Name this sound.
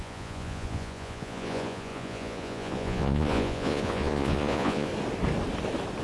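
wind noise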